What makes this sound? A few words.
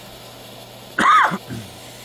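foil wrapper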